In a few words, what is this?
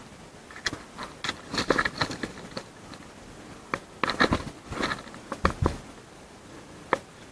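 rustling leaves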